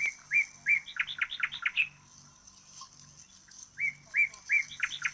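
A songbird sings the same phrase twice, about four seconds apart: three clear whistled notes, then a quick run of short rising notes.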